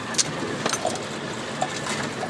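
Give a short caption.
Vehicle cabin noise while driving on a rough dirt road: a steady rumble of engine and tyres, with sharp knocks and rattles from bumps.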